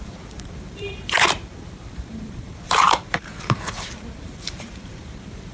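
Yellow slime being pressed and stretched by hand, letting out sharp popping clicks as trapped air bursts: two loud pops about one and a half and three seconds in, then a couple of smaller clicks just after.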